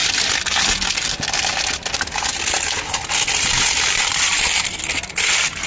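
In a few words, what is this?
plastic wrap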